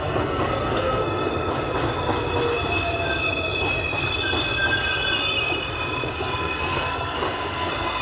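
R142A subway train moving along the platform, its wheels squealing in several steady high-pitched tones over the rumble and rattle of the cars.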